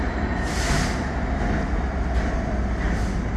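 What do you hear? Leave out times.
Intermodal freight train's container flat wagons rolling past close by at steady speed: a continuous rumble of wheels on rail.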